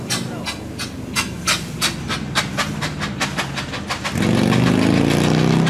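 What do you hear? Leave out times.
Stanley steam car pulling away, its exhaust puffing in sharp chuffs that quicken as it gathers speed, with steam hissing.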